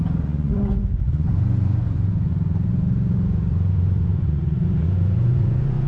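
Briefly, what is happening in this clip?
Side-by-side UTV engine running hard on a trail climb, its pitch rising and falling as the throttle is blipped.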